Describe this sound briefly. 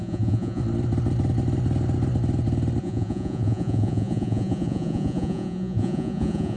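Arctic Cat snowmobile engine running on a makeshift throttle-cable repair.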